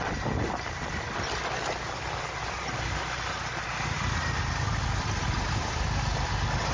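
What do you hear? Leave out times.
Motorbike running along a rough dirt road, heard from on board, with wind buffeting the microphone.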